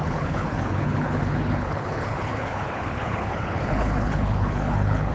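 Yamaha outboard engine of a Robalo R227 dual-console boat running at low speed, a steady low hum that grows louder and deeper about three and a half seconds in as the boat draws near.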